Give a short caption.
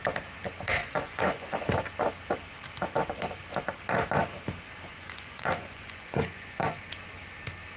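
Plastic Lego bricks being handled and pressed together.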